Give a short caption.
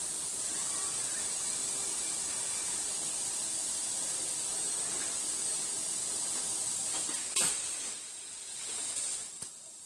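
Robotic car-body assembly cell running: a loud, steady hiss with faint short whining tones from the industrial robots.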